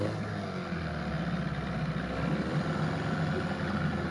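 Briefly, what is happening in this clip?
15 hp Evinrude two-cylinder two-stroke outboard, running in a water test tank.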